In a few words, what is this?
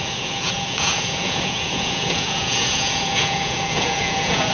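diesel locomotive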